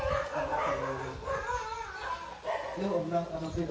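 Voices throughout, and about three seconds in a group calls out the acclamation "sadhu" in a long, held unison.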